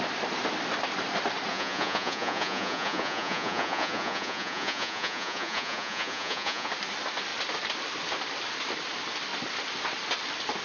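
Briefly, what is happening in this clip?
Heavy hail mixed with rain falling and hitting the ground and everything around.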